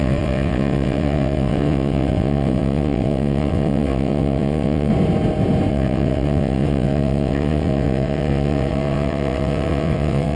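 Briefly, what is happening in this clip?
Onboard sound of a Predator model aircraft in flight: a steady drone from its motor and propeller under loud wind rush over the camera.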